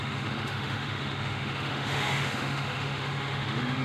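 Power amplifier rack running, its cooling fans giving a steady low hum with an even hiss.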